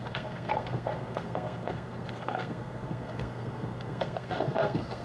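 Scattered small clicks and knocks of a fan's plastic parts and wiring being handled and fitted together, with one louder knock near the end, over a steady low hum.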